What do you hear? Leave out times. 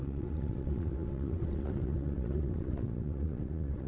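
Steady rumble of a Boeing 787-9 jet airliner in flight or on the ground, with a faint steady whine that fades out late on.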